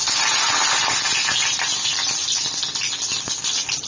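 Fresh curry leaves hitting hot oil with mustard seeds and urad dal in a kadai: a sudden loud sizzle the moment they go in, easing a little over the next seconds into a steady frying sizzle with scattered sharp pops.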